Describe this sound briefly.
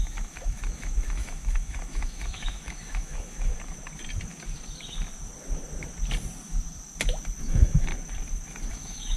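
Streamside forest ambience: a steady high-pitched insect drone throughout, with scattered bird calls and a few sharp clicks over a low rumble.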